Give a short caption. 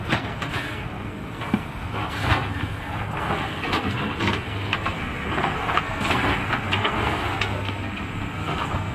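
Excavator's diesel engine running steadily at work, with repeated clanks, knocks and rattles of the bucket and soil scattered through.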